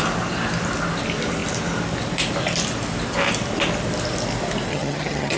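Wet, close-miked eating sounds of chewing and of fingers mixing rice and curry on a steel plate: soft squelches with about half a dozen short, sharp clicks, over a steady low hum.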